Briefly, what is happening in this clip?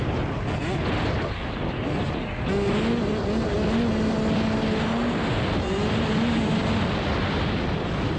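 Small two-stroke motocross bike engine revving hard, its pitch climbing and dropping again and again as the rider works the throttle and gears, with wind rushing over the onboard microphone.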